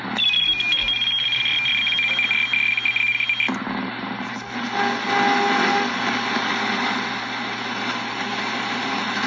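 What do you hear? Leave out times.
Yaesu FRG-7 shortwave receiver being tuned across the band, its speaker giving hiss and static.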